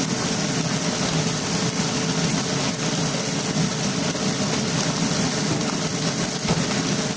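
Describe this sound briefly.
Whole ka-bang croakers frying in hot oil in a pan: a steady, even sizzle with a low steady hum underneath.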